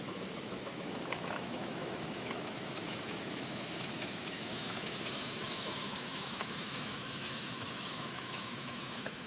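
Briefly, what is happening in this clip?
1.5-inch-scale (7.5-inch-gauge) live-steam locomotive working on the track.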